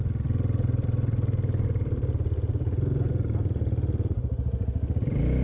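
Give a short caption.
Motorcycle engine running under way, its exhaust pulsing steadily.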